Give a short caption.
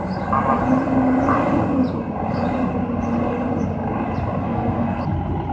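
Fire apparatus diesel engines idling.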